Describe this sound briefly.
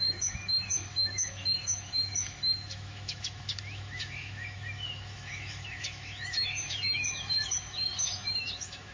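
Songbirds singing.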